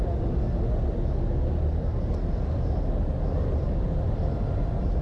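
Steady low rumble of city traffic, even throughout.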